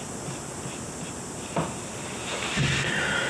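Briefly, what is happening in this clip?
Soft clicks and one sharper knock of a paintbrush against a watercolour palette while mixing dark green paint.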